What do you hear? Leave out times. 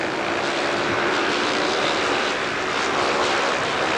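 Speedway bikes' 500 cc single-cylinder methanol engines racing round the track at full throttle. The engine pitch rises and falls continuously as the riders work the throttle.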